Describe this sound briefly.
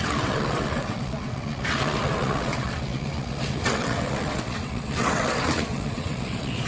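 Concrete mixer's engine running with a steady low hum.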